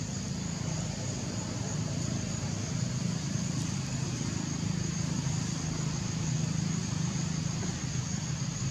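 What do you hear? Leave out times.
Steady outdoor ambience: a constant low rumble like a running engine, under a continuous high-pitched insect drone, likely cicadas or crickets.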